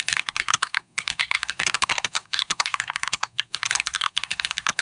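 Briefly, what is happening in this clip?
Mechanical keyboard with Gateron Yellow linear switches and GMK Pulse keycaps being typed on quickly and continuously, a fast stream of key clacks. It is a plate sound test: the same board is heard first with a POM plate.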